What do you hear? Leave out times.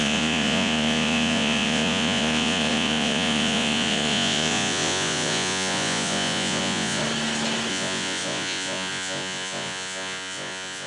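Flour mill (atta chakki) running steadily, driven by an old black diesel engine, as grain feeds through it, making a loud, continuous mechanical whine and hum.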